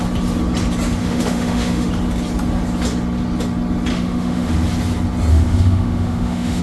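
Steady electrical hum from workbench equipment with a low rumble, and a few faint clicks from a laptop touchpad.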